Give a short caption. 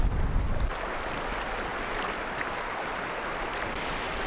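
Steady rushing of a mountain creek, a hiss without pitch.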